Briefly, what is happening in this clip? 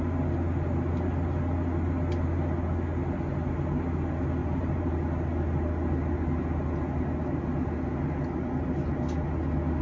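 Steady cabin noise of a Boeing 737-800 in flight, heard from a window seat: a low, even rumble of airflow and its CFM56-7B engines.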